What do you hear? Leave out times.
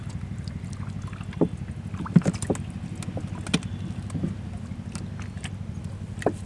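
A wet cast net being hauled in and gathered at the bow of a wooden boat.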